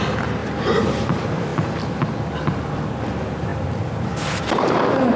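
Tennis ball bounced on a clay court several times before a serve, as separate sharp knocks over steady stadium crowd murmur. A louder burst of noise comes about four and a half seconds in.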